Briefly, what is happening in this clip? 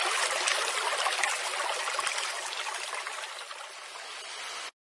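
Babbling stream of running water, a steady splashing rush that fades out gradually.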